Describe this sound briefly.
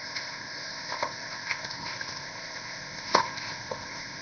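A hand squishing and mixing egg-soaked white bread in a plastic bowl.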